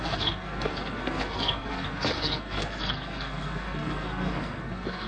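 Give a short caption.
Small birds chirping.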